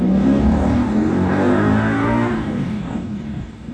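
Motor scooter engine accelerating away from the fuel pump, its pitch rising for about two and a half seconds before it fades out.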